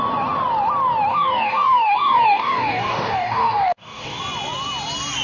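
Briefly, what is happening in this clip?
Ambulance siren going by.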